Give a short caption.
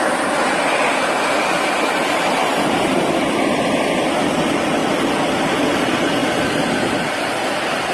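A steady, loud roar with a hiss that keeps the same level throughout.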